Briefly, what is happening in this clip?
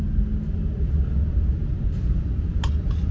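A steady low rumble on the microphone.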